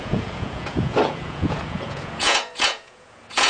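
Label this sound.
impact wrench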